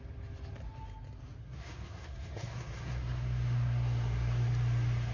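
Nylon jacket fabric rustling as a tape measure is shifted across it, over a low rumble that swells about halfway through and drops off just before the end.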